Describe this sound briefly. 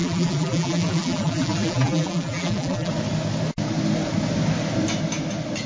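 Meat and vegetables sizzling on a hot teppanyaki griddle as the chef stirs them.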